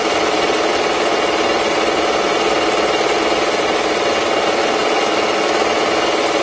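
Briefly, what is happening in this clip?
Super 8 film projector running steadily, the mechanical sound of its motor and film transport.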